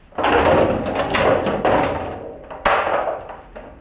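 Close rustling and scraping handling noise, broken by a single sharp knock a little under three seconds in, then more scraping that fades out.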